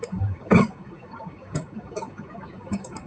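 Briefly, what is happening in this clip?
Scattered light clicks and taps of computer input while a line is drawn on screen.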